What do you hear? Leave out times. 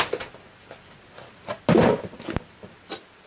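Handling noises from a cardboard package being opened.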